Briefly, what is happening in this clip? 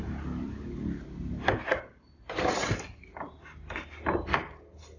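A steel ruler and a steel square handled on a sheet of cardboard.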